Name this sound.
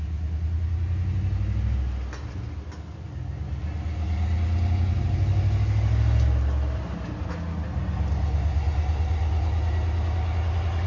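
truck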